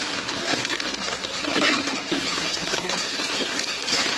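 Gravel bike riding over rough, dry grass, heard from a handlebar-mounted camera: steady tyre noise with constant small rattles and knocks from the bike.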